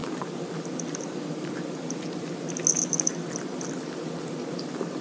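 A small metal spoon scraping and clinking against an open tuna can, with a quick cluster of small high clicks about three seconds in, over a low steady hum.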